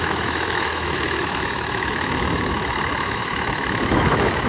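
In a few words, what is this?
tractor engine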